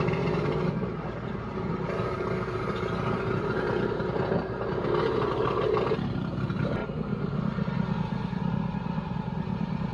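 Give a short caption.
Small gas engine of a homemade motor trike running and changing speed, in several short clips cut one after another.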